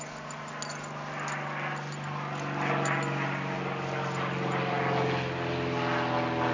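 Small propeller plane's engine droning overhead, swelling steadily louder, its pitch sagging slightly in the second half.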